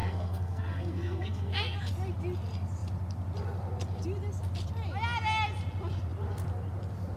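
A steady low engine hum, unchanging in level, with faint distant voices over it.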